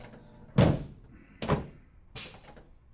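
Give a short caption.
Chiropractic adjustment on a padded adjusting table.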